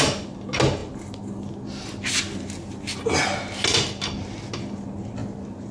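Tools and metal parts being handled during work on a car's suspension: about five sharp, irregular clanks and clicks over a low steady hum.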